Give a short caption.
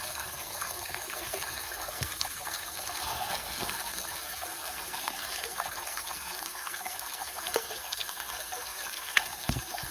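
Shallow stream water trickling steadily.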